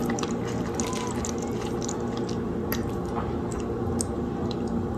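A fork cutting through soft baked butternut squash with a yogurt sauce: faint soft squishing with scattered light clicks of the fork tines on the plate.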